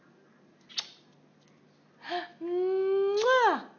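A sharp click about a second in, then a baby's long, high-pitched drawn-out 'aah' vocalization. It holds one pitch for about a second, then rises and falls away near the end.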